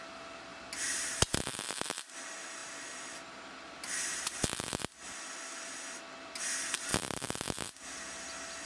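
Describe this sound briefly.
Gas-shielded MIG welder arc crackling as 2.5-inch exhaust tubing is welded to a truck exhaust manifold.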